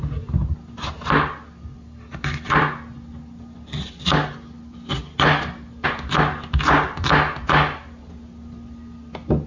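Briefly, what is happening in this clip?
Chef's knife slicing sweet peppers into strips on a wooden cutting board: about a dozen sharp knife-on-board chops at an uneven pace.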